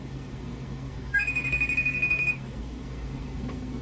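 FaceTime call tone from a phone: a short lower note stepping up to a held, warbling higher tone lasting about a second, over a faint steady low hum.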